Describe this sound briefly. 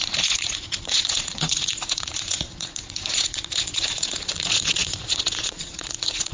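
Small plastic packaging being handled and unpacked.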